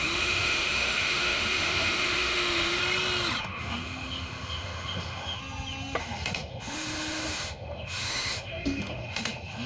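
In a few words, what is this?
RC excavator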